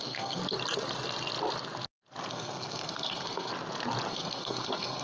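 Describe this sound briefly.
Whole marinated chicken deep-frying in hot oil in a steel karahi: a steady sizzle full of small crackles and pops.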